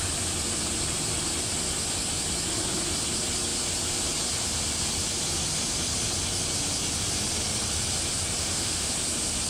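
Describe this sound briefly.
Steady outdoor ambience: a continuous high-pitched buzzing hiss over a low rumble.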